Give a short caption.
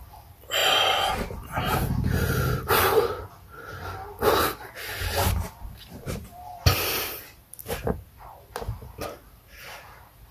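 A man breathing hard with exertion while holding an ab exercise: a string of short, forceful exhales and strained breaths.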